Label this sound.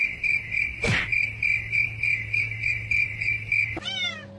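chirping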